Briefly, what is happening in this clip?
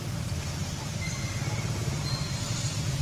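A motor engine running steadily with a low, even rumble.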